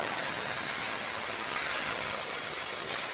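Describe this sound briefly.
Chalk writing on a blackboard: faint scratches and taps of the chalk stroking out letters, over a steady background hiss and low hum.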